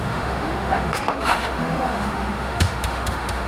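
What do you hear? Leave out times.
Utensils clinking and scraping against a pan in quick, irregular strikes while beef and green beans are stir-fried, over a steady hiss.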